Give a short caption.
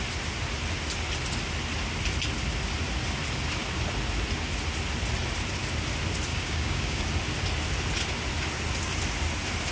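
Steady rain falling on a wet paved patio and lawn, with scattered sharper drop hits.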